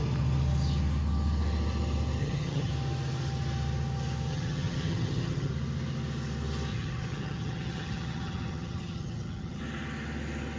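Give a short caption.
Diesel train running by and slowly fading into the distance: a steady low engine drone that grows gradually quieter.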